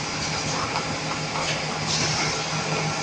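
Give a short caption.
Automatic packaging machine running.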